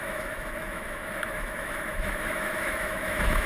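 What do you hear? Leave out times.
Mountain bike coming down a leaf-covered forest trail: a steady rush of tyre noise and wind on the microphone, broken by knocks and rattles from the bike over bumps.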